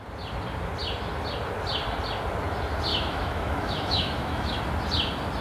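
A small bird chirping over and over in short, high notes that fall in pitch, about two or three a second, over a steady low rush of outdoor background noise.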